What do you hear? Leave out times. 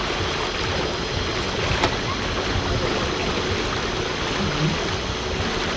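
Steady rush of water and motion noise from a small tour boat travelling along a river.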